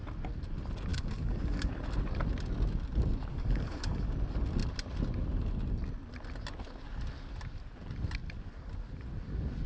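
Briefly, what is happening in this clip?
Mountain bike riding a dry dirt trail, heard from a handlebar-mounted camera: a steady low rumble of tyres on dirt and wind on the microphone, with frequent ticks and rattles from the bike over the bumps.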